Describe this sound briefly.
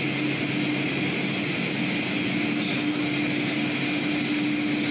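Automatic car wash running, heard from inside the car.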